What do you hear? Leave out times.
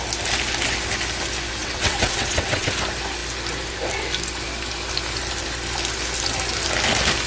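Flour-dredged chicken wings deep-frying in hot oil in a cast-iron skillet: a steady crackling sizzle with scattered sharp pops. The sizzle builds slightly as more wings are lowered into the oil.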